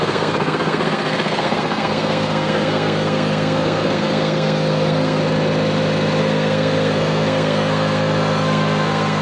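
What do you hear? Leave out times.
Small engines of riding lawn tractors running steadily with a rapid knocking beat.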